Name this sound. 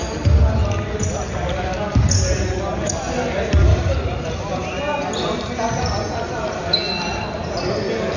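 basketball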